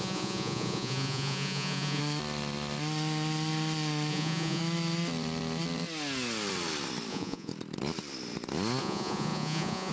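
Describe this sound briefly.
A freshly repaired Ridgid 850-21AV two-stroke chainsaw idling.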